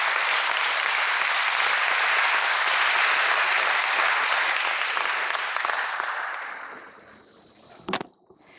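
Audience applauding, the clapping dying away about six and a half seconds in; near the end, a single sharp knock.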